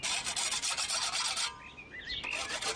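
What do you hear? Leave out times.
A sharpening stone rubbed along the freshly peened edge of a steel scythe blade in three passes of quick scraping strokes, taking off the thin drawn-out wire edge (the 'needle') so the scythe cuts right away.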